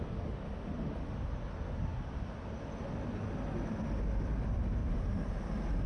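Street traffic, with a van driving past close by; its low engine and tyre rumble builds about halfway through and is loudest near the end.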